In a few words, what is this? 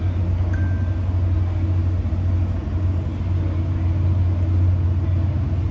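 train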